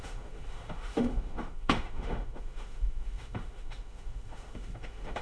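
Sharp plastic clicks and knocks of an infant car seat being fitted and pushed onto a pushchair frame, half a dozen separate knocks spread over a few seconds.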